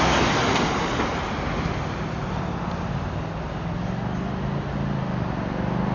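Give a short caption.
Road traffic with vehicle engines running.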